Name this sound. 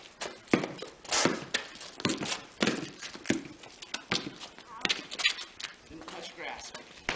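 basketball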